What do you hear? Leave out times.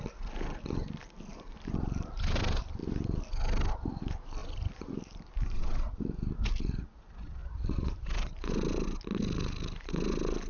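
Maine Coon kitten purring loudly and continuously while having its chin scratched.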